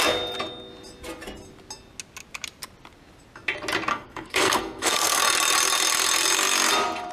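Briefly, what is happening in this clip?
Bolts being fitted into a Cub Cadet garden tractor's transaxle: scattered small metal clinks and knocks.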